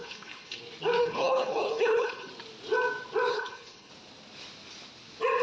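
A dog barking: about seven short, fairly high barks in an uneven series.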